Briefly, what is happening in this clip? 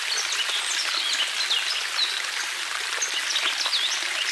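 Shallow water trickling and babbling over pebbles and spilling over the edges of flat stepping stones in a landscaped stream, with many short bird chirps throughout.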